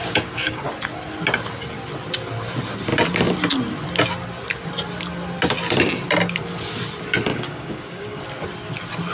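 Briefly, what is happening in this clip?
Spoon and fork clinking and scraping against a plate of rice during a meal, in quick, irregular clicks.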